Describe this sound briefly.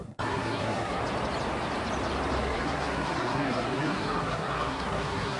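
Steady outdoor ambience: an even background hiss with a low hum underneath and a few faint bird chirps.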